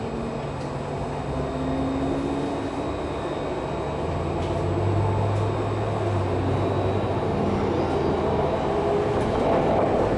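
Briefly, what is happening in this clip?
Alstom Citadis 302 low-floor tram running along the track, heard from inside the passenger saloon: a steady rolling noise of wheels on rail with faint tones that glide up and down in pitch.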